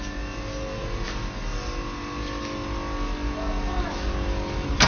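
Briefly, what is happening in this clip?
Supermarket background hum.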